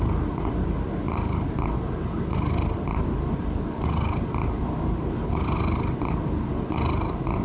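Elderly Persian chinchilla cat purring steadily close up. Short, higher sounds come in pairs about every second and a half, in time with its breathing.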